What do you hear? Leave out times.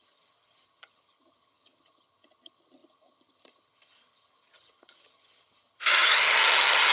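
A 2½-horsepower Skil circular saw running on a battery-fed 2000-watt inverter.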